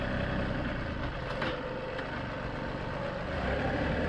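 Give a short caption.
John Deere 2038R compact tractor's diesel engine running under working load as it drives and works the loader and grapple, its engine note rising and falling.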